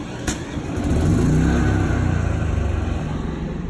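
A sharp click about half a second in, then a generator engine starting by remote and running up to speed, its pitch rising and then easing off as it settles.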